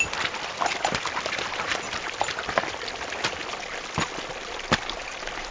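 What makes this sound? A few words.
footsteps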